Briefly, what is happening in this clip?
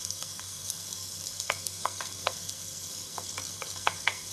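Chopped onions sizzling in a little hot oil in a metal pot.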